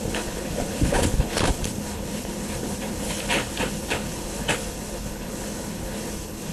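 A few sharp knocks and clicks over a low steady hum: a cluster about a second in, with one loud knock just before the middle, then several lighter clicks.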